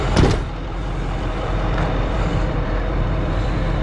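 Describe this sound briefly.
Tow truck engine idling steadily.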